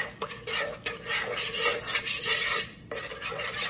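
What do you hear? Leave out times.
Metal spoon stirring a cornstarch-and-water mix in a mixing bowl, scraping and clinking against the bowl's sides. A few sharp taps come first.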